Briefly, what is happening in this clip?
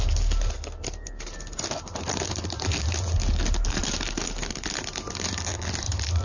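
Thin plastic shrink-wrap being torn open and crinkled off a Blu-ray case.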